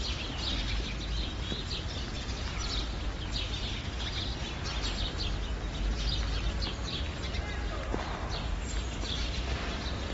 Alexandrinenstraße, Berlin, Germany - Backyard in rain with sparrows and building work
There is a small sand pit for children in this secluded spot with one wooden bench to sit on. If one does you are facing an apartment block that is being renovated. It is covered with white sheets that flap silently when there's a breeze. Occasionally distance sounds of dropping material can be heard. The rain increases but the chattering sparrows pay it no attention.